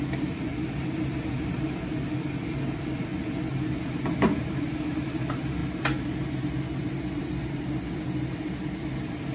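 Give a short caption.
Chicken pieces boiling in liquid in a stainless steel frying pan, bubbling and sizzling steadily over a steady low hum.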